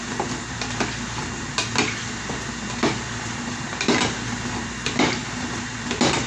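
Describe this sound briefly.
A metal cooking spoon clinking and scraping against a pot as food is stirred.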